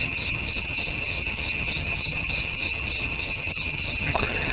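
Crickets chirping steadily, with a few faint clicks.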